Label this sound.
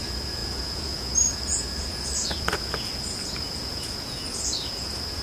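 birds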